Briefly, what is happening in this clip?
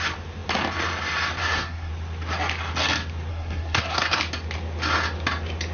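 Corrugated plastic wire loom and electrical wires rattling, clicking and scraping as they are threaded along a van's sheet-metal ceiling ribs.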